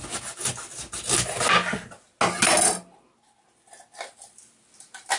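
Chef's knife cutting through bell peppers and knocking on a wooden cutting board: a run of cuts over the first three seconds, the loudest near the end of that run. After that, only a few faint clicks as the cut pepper is handled.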